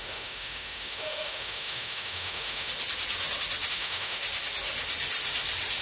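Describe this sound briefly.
Aluminium pressure cooker on a gas flame letting out steam past its weight valve as pressure builds.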